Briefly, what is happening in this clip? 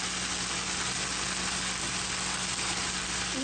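Soy-sauce-marinated chicken drumsticks sizzling steadily in a frying pan as they pan-fry to a brown colour.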